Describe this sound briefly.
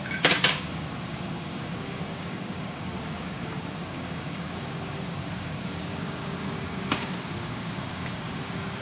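Electric food steamer running with a steady low hum of boiling water. Over it come several sharp clinks and knocks as glass jars and the steamer's plastic parts are handled.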